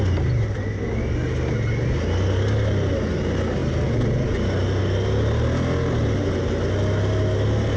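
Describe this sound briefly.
Side-by-side UTV's engine running as it drives along a dirt trail, its note rising and dipping a little with the throttle, over steady rumble and rattle from the ride.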